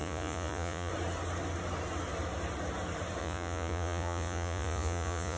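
Steady low hum of a food truck's running kitchen machinery, with an even noisy wash over it.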